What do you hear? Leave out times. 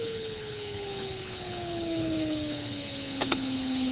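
Glider's audio variometer.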